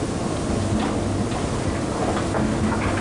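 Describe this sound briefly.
Hair-cutting scissors snipping hair.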